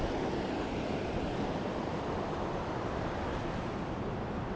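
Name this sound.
river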